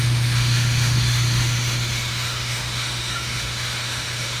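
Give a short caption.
US Roaster Corp 3-kilo coffee roaster running mid-roast: its drum motor, exhaust fan and burner make a steady low hum over a continuous rushing noise.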